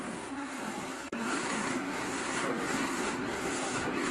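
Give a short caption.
Airwren LED UV flatbed printer running a print job, its printhead carriage shuttling back and forth over the bed.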